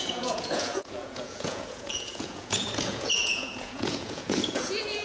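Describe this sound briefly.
Indoor court sounds of a korfball game in an echoing sports hall: players' shoes squeaking and thudding on the floor, the ball being passed and caught, and players' shouted calls.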